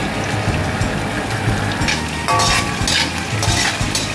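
Teriyaki sauce sizzling in hot oil with chopped garlic and onion in a stainless-steel wok. From about one and a half seconds in, a spatula scrapes and stirs against the pan in several quick strokes, one with a brief metallic ring.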